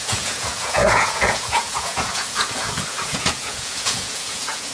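Alaskan Malamute puppies play-fighting with a young adult malamute: short puppy vocal noises, the loudest about a second in, over scuffling and sharp clicks of claws on a tile floor, with a steady breathy hiss.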